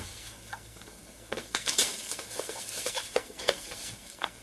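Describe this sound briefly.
Plastic shrink-wrap being torn and crinkled off trading card boxes, with taps and scrapes of the cardboard boxes being handled and opened.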